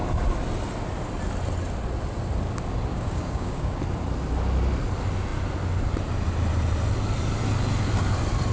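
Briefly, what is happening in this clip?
Road traffic.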